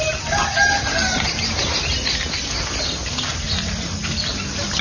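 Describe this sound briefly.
Chickens clucking in a farmyard.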